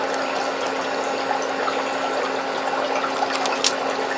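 Steady background hiss with a constant low hum, and a few faint crinkles of a small plastic bag of nail spangles being handled, most clearly about three and a half seconds in.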